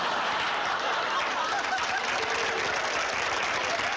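Studio audience laughing and applauding in one steady wash of sound.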